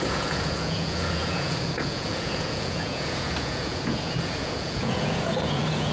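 Steady high chirring of night insects, with a couple of short knocks, one about one and a half seconds in.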